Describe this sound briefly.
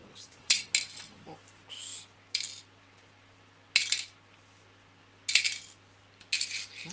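Small 10 mm steel screws clinking against each other and the hard desktop as they are picked out of a pile by hand: about a dozen short, sharp clinks at uneven intervals.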